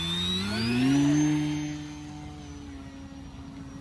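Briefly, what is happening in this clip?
Durafly Tundra V2 RC plane's electric motor and propeller throttling up for takeoff.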